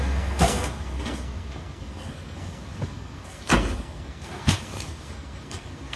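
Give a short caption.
Cardboard appliance boxes being shifted, dropped onto the trailer floor and stacked on metal hand carts.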